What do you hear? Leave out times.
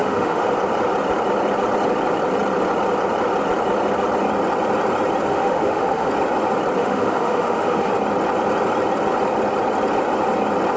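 Tractor engine sound running steadily at an even pace, with no revving or pauses.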